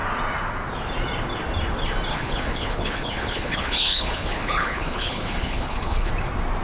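Wild birds calling over steady outdoor background noise: a trill of rapid repeated high notes, about six a second, runs for a couple of seconds about half a second in, followed by scattered short chirps.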